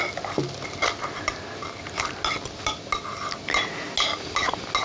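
Knives and forks clicking and scraping against a ceramic plate while cutting into a crisp brick-pastry parcel, with a dozen or so scattered light clinks.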